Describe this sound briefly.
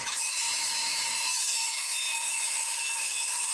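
Ridgid circular saw cutting a 1/4-inch Nidacore honeycomb panel skinned with thin fiberglass, running steadily with a high whine.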